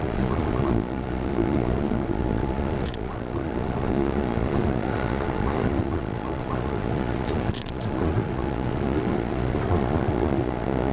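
Keikyu 600 series electric train heard from inside the passenger car while running, with a steady whine from its Mitsubishi GTO-VVVF inverter and traction motors over the rolling noise of the wheels. A couple of sharp clicks come from below, about two and a half and seven and a half seconds in.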